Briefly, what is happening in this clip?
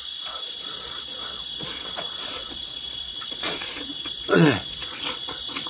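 Steady chorus of crickets chirring.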